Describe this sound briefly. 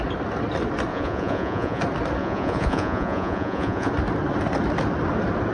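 LEGO train rolling along plastic track: a steady rumbling whir with many small irregular clicks from the wheels, growing a little louder as the cars pass.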